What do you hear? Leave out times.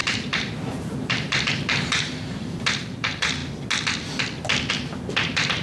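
Chalk tapping and clicking on a blackboard while writing: a quick, irregular run of sharp taps over a faint steady hum.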